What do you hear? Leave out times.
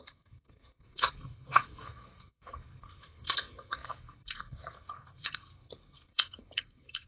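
Close-miked eating of boiled artichoke leaves: wet mouth clicks, lip smacks and chewing in a quick, irregular series as the leaves are pulled through the teeth.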